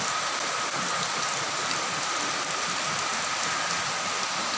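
Rain falling steadily on a clay-tiled roof and the trees around it: an even, unbroken hiss, with a faint steady high tone underneath.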